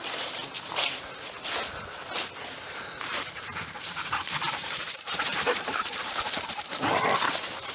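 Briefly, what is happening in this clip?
Footsteps through grass.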